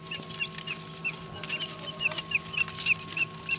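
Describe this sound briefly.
Day-old quail chicks peeping.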